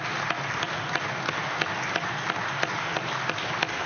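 Members of the legislative chamber applauding: many hands clapping in a steady, dense patter.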